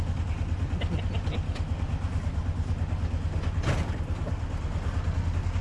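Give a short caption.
A tuk tuk's small engine runs steadily under way, heard from the open passenger seat: a low drone with a fast, even pulse that holds steady throughout.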